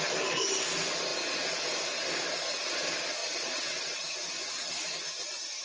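Electric hand mixer running at high speed, its beaters whipping heavy cream in a glass bowl: a steady motor whirr that drops in level about half a second in, then fades slowly.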